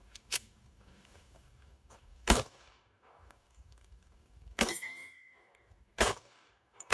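Pistol shots, about five of them spaced one to two seconds apart. The third, near the middle, is followed by about a second of metallic ringing: a bullet striking a steel target.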